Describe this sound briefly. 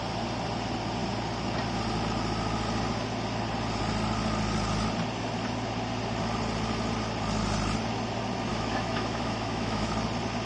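JCB 3DX backhoe loader's diesel engine running steadily while the backhoe arm digs, its note swelling a little now and then.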